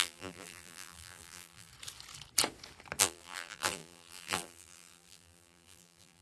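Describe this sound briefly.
Glossy slime being squeezed, pulled and kneaded by hand with glitter and add-ins mixed in. It makes bursts of sharp crackles and pops, with short quiet pauses between the bursts.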